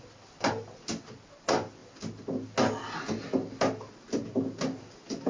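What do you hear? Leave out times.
Handheld installation squeegee swiping over wet window film on glass and knocking against the window frame at the edges.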